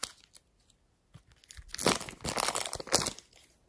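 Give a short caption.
Plastic packet of slime crinkling in the hands and being cut open with scissors.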